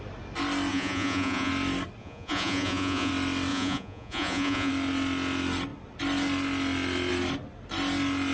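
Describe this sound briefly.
K9 crystal being ground on a flat rotating lapidary wheel.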